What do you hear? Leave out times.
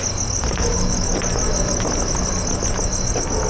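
Crickets chirping.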